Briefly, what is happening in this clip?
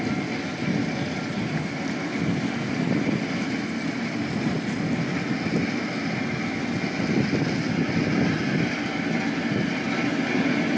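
Tugboat's diesel engine running steadily as it pushes a barge, with wind on the microphone.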